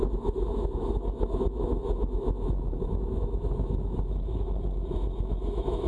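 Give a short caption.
Steady wind rumble buffeting the microphone of a camera riding on a moving road bike, in a strong headwind.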